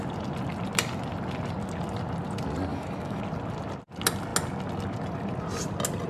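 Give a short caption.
Pot of fish and cabbage broth simmering on the stove, a steady bubbling hiss.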